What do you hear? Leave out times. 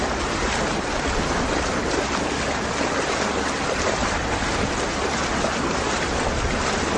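Steady rushing water from a boat moving across a lake, its wash running along the hull.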